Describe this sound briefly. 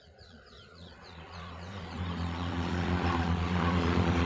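A motor vehicle driving past.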